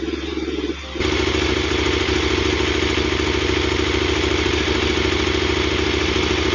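KTM 1090 Adventure R's V-twin engine idling steadily on the stand, warming the oil before an oil change. It gets louder about a second in and holds there.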